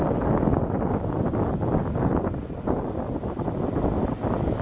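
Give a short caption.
Heavy trucks hauling a house on a trailer.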